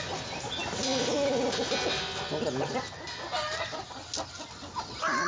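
Short pitched animal calls, one after another, the loudest near the end.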